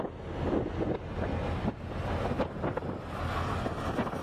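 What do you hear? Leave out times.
Container crane machinery running.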